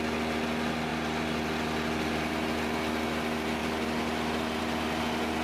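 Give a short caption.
Steady engine and propeller drone of a high-wing light airplane in flight, heard inside the cabin.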